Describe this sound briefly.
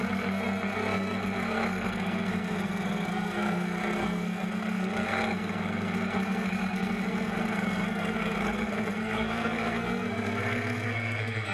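DJI Phantom quadcopter's electric motors and propellers buzzing in flight, heard from on board.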